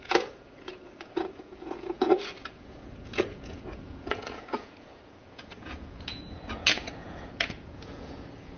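A screwdriver prying and tapping at a side cover plate on a Dodge 230 flathead six engine block, making about eight sharp metallic clicks and scrapes, spaced irregularly.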